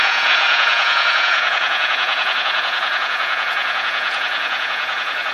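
Model train, double-headed by two 2-8-0 locomotives, running along the track with a steady rolling noise of wheels on rail that slowly fades as the train moves away.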